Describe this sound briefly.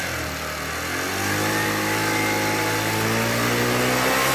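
A few sharp clicks and knocks.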